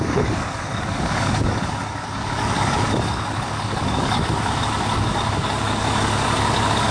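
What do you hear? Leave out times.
1989 Mack fire engine's diesel engine idling steadily.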